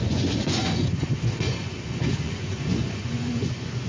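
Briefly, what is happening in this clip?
A passenger train running, heard from on board: a steady low rumble of the coach with wheels clacking over rail joints.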